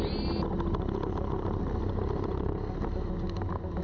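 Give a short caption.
Boat trolling motor running steadily: a low, even hum with scattered clicks and knocks.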